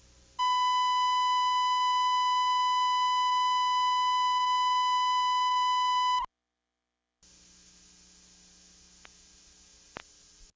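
Broadcast line-up test tone on a videotape recording: one steady high-pitched beep held for about six seconds, cutting off suddenly. Then comes a second of dead silence, faint tape hum, and two clicks near the end.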